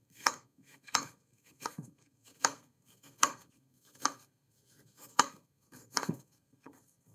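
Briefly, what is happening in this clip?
Chef's knife slicing a peeled apple into wedges on an end-grain wooden cutting board, each cut ending in a sharp knock of the blade on the wood.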